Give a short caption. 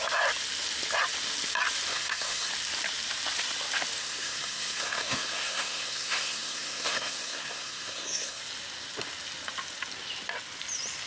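Diced vegetables sizzling in hot oil in a black square pan while a metal spoon stirs and scrapes against the pan in quick clusters of clicks.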